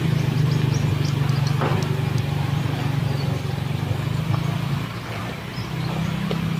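A steady low mechanical hum, like a small engine or motor running, easing off briefly about five seconds in, with faint scattered high ticks.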